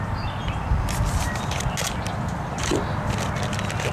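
A few sharp clicks and crinkles as a plastic food packet and small cooking tools are handled, over a steady low background hiss.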